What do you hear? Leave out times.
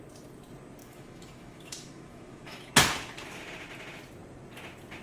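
Eating BHC Bburinkle fried chicken by hand: scattered soft crunches and clicks of chewing and handling the pieces over a steady low hum.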